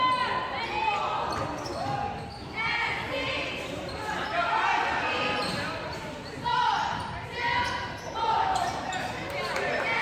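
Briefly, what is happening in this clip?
Basketball bouncing and thudding on a hardwood gym floor during play.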